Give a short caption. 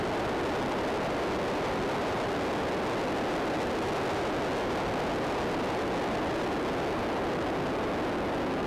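Electric model plane's Turnigy D3542/6 1000KV brushless motor on 4S, driving a 10x6 folding propeller under power, heard from an onboard camera: a loud, steady motor-and-propeller drone mixed with rushing air.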